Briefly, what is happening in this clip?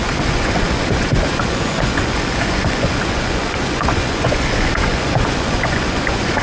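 Water lapping and slapping against a small boat's hull: faint, irregular small knocks and clicks over a low steady background.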